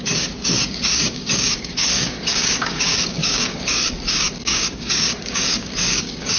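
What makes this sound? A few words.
spray can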